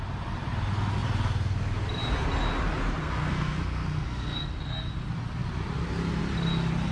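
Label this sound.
vehicle engine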